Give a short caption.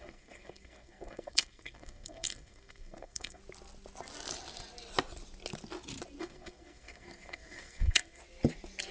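Close-miked biting and chewing of a burger topped with crispy battered onion rings: crunchy crackling bites and wet mouth sounds.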